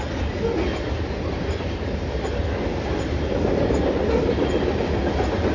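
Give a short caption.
Freight train of coal hopper cars rolling past close by: a steady rumble of steel wheels on rail, with a running clickety-clack over rail joints.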